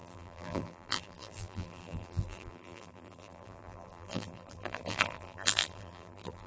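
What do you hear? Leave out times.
Scattered light clinks and knocks of cutlery and dishes on a table.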